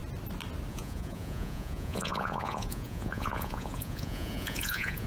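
Mostly near silence, with faint splashing and sloshing of water in a shallow plastic tub as a puppy paws at it, most noticeable in a short stretch about two seconds in, and a few faint ticks later on.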